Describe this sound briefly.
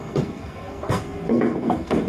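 Irregular knocks, taps and scraping as hands push a thermostat's capillary tube through a hole in a refrigerator's plastic liner.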